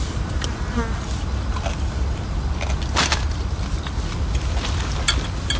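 Steady high-pitched drone of night insects, with a few light clicks and taps from eating off plates: a sharp click a little past two and a half seconds in and a smaller one about two seconds later.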